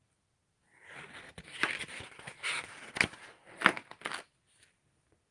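Paper pages of a spiral-bound sketchbook being handled and turned: rustling and crinkling with a few sharp crackles, starting about a second in and lasting about three seconds.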